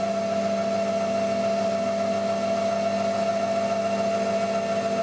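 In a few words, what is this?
milling machine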